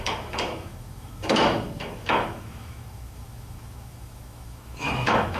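Small wrench tightening a brass compression nut onto a saddle tapping valve on a copper water pipe: light metal clicks of the wrench on the fitting, two louder sharp knocks about one and a half and two seconds in, then more clicks near the end.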